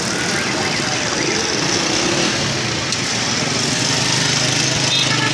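Busy street traffic dominated by the small engines of motorcycles and auto-rickshaws running close by as a steady hum. It cuts off suddenly near the end.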